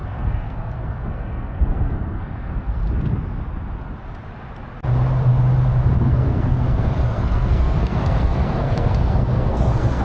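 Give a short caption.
Wind and road noise from riding a bicycle along a roadside, with a steady low hum through a louder stretch.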